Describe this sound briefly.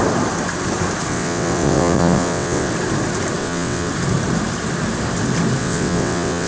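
Thunderstorm: steady rain with rolling thunder.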